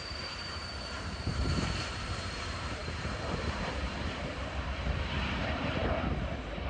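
Twin Williams FJ44 turbofans of a Cessna Citation CJ2 at takeoff thrust as the jet rolls past and lifts off: a steady jet roar with a high whine that falls slightly in pitch and fades about halfway through.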